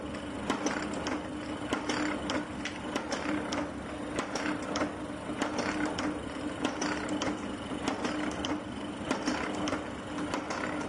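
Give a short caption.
Automatic dog leg hook making machine running, its steel wire-bending and cutting dies clacking in a fast, regular rhythm over a steady motor hum.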